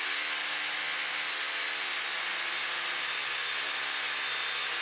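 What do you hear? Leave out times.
Corded electric drill boring overhead into the ceiling: a few short knocks.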